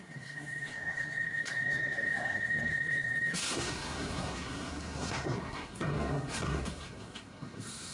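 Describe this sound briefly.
Class 317 electric train at a station stop.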